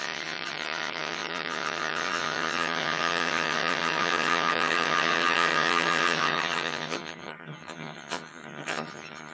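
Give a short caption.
Nissan Navara pickup's engine running steadily.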